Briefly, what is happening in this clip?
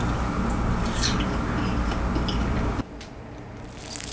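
Metal cutlery working a soft potato-chip omelette on a ceramic plate: scattered light clicks of metal on the plate and soft squishes as the fork presses through the egg.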